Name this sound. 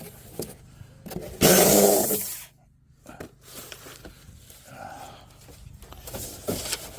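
electric saw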